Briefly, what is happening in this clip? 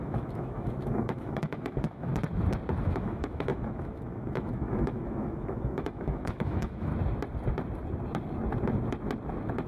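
Aerial firework shells bursting in rapid, continuous succession.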